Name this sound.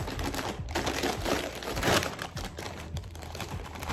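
chip bag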